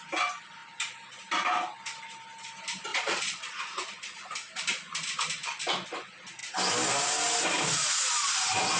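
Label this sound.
electric drill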